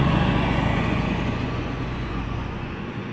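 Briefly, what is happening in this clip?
A vehicle passes along the road.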